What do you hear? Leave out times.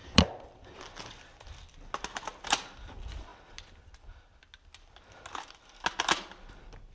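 Tokyo Marui HK416 DEVGRU airsoft electric rifle firing short full-auto bursts of rapid clacks, about six bursts with single shots between.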